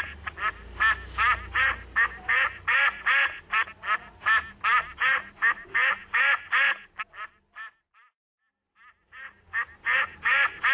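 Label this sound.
duck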